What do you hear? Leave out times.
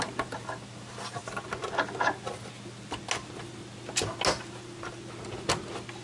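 Small clicks, taps and light scraping of a circuit board being worked down onto its multi-pin connectors inside a Drake TR7 transceiver's metal chassis.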